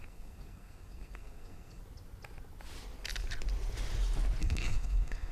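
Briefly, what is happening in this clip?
Low rumble of wind and handling noise on the microphone, with scattered faint clicks and rustles.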